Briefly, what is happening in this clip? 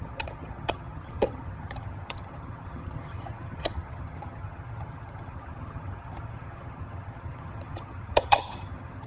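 Plastic ticks and clicks from the snap-fit case of a BMW K100 flasher relay being pried open with a pocket knife.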